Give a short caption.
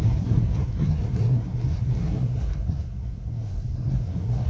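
Car driving slowly on a rough dirt track, heard from inside the cabin.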